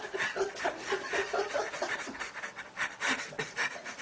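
People stifling laughter: rapid, breathy snickers and giggles in short bursts, several a second.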